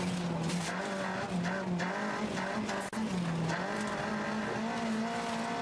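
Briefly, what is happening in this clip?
In-car sound of a VW Golf 2.0 8-valve four-cylinder race engine driven hard at high revs.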